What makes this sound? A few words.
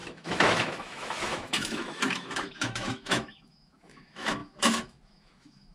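parts basket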